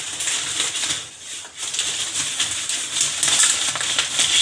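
Shiny fabric drawstring bag rustling and crinkling as a large plastic twisty puzzle is slid out of it, with scattered light clicks in the second half.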